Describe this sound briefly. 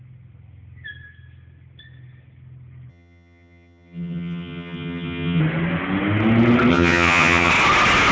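BMW E32 735i's straight-six revving hard while its tyres squeal on the smooth garage floor, in three bursts.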